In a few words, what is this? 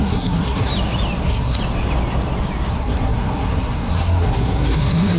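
motor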